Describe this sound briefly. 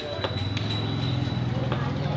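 Busy lane ambience.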